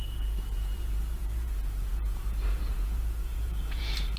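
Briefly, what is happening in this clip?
A steady low hum.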